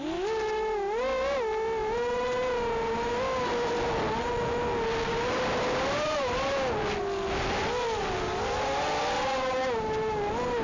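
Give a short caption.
Brushless motors and propellers of a 180 mm FPV racing quadcopter (Armattan F1-4B, Cobra 2204 2300 KV motors, HQProp 4x4.5 props) whining, heard from the onboard camera.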